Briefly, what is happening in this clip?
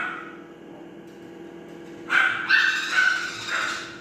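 Hand-fed parrot chick begging.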